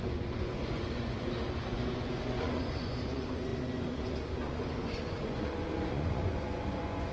Two large cranes transferring cargo (sand?) from a sea-going vessel onto a river barge. Zoom H2.